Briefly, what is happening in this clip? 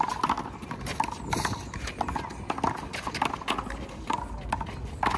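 A handball rally: the small rubber ball is slapped by hand and smacks off the wall and court in quick, irregular succession, a dozen or more sharp hits.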